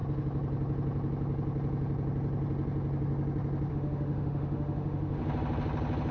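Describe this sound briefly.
Engine of a motorised wooden country boat running steadily under way, with a fast even beat.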